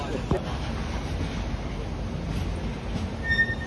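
Passenger train running on the rails, a steady low rumble throughout, with a brief high-pitched squeal near the end.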